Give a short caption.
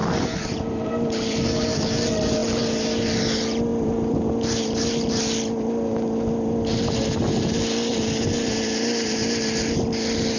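Lawn equipment running steadily: an engine's held drone, with a high hiss of cutting that cuts in and out sharply several times.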